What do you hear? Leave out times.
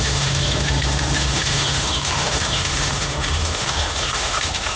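A bowlful of newly hatched ducklings peeping continuously, many short high calls overlapping.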